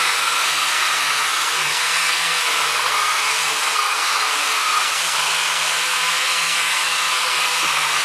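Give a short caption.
An angle grinder with an abrasive disc grinding the steel head of a hammer, in two long steady runs, the motor winding down after each. Before them come a few hand-file strokes, and after them scattered clicks and knocks of tools and the workpiece being handled.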